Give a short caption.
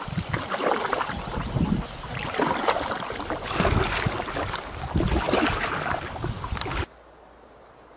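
Canoe on a river: irregular splashing and sloshing of water with knocks against the boat.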